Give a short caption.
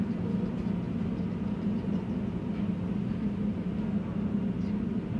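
A machine running with a steady, unchanging low hum, with a few faint ticks over it.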